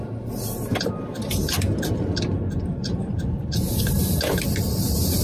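Car cabin noise while driving: a steady low road and engine rumble with a few faint clicks, and a high hiss that joins about three and a half seconds in.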